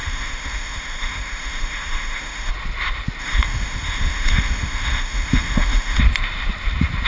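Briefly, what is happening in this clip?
Wind rumbling and buffeting on the microphone.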